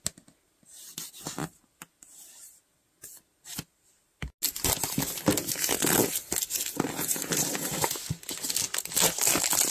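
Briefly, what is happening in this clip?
Toy packaging torn and crinkled open by hand.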